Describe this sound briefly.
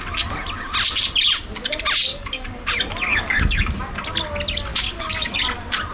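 A flock of small parrots, budgerigars and lovebirds, chirping and squawking nonstop, with many short calls overlapping.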